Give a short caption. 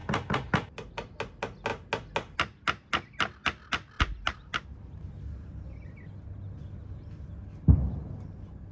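A hammer striking a nail held in pliers against a painted wooden board.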